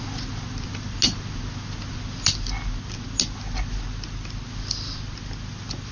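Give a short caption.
Small sharp clicks of tweezers and a screwdriver tip against the small plastic parts of a webcam's lens housing being taken apart, scattered and irregular.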